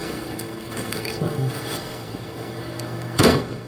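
A steady low hum under faint rustling handling noises, then a short spoken 'So' near the end.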